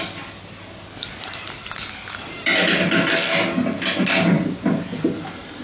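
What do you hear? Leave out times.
Ratchet wrench winding down the screw of a brake-line flaring tool to form a two-stage double flare on hard brake line.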